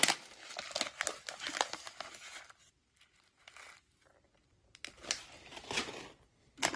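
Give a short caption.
Crinkly plastic snack wrappers rustling as they are lifted out of a cardboard box and handled, in several spells with quiet gaps between.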